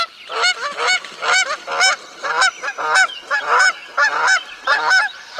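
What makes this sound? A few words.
goose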